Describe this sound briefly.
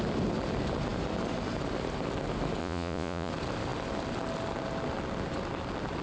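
Steady rain in a thunderstorm, an even hiss over a continuous low rumble.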